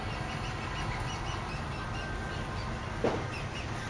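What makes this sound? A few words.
chirps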